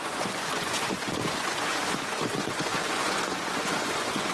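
Heavy rain pattering on an umbrella overhead, a dense hiss with many sharp taps of drops throughout.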